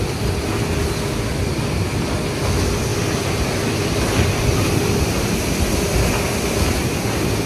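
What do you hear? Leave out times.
Sonny's conveyorized car wash tunnel running: spinning soft-cloth brushes working over a foamed car, a steady, continuous machine-and-wash noise.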